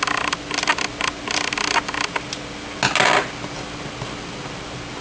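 Household scissors snipping several times into soft bread dough, then set down on the table with a short clatter about three seconds in, the loudest sound.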